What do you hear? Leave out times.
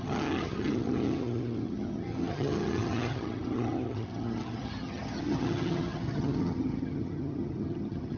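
A rock bouncer's 500-cubic-inch big-block Ford V8 revving hard again and again under full throttle while climbing, its pitch rising and falling with each burst of throttle.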